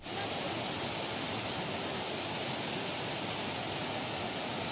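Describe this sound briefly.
Rushing floodwater of an overflowing spring-fed stream.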